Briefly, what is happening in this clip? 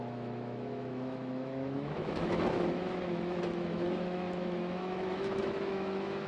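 Rear-wheel-drive folk-race car's engine heard from inside the cabin, revving up and dropping back over and over as it is driven hard through gear changes and corners on a gravel track.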